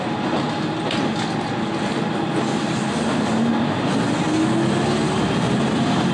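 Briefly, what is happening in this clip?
KiHa 120 diesel railcar running, heard from inside the cabin: a steady rumble of the diesel engine and wheels on the rails.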